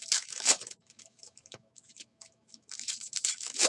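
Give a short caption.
Foil trading-card pack wrappers (2017-18 Panini Prizm retail packs) being torn open one after another.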